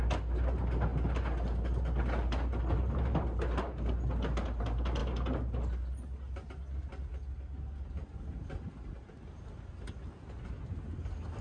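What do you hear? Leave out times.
Open-sided safari truck driving along a bumpy track.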